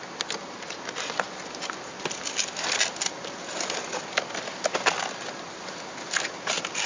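A cardboard sneaker box being opened and handled by hand, a run of irregular short scuffs, rustles and clicks.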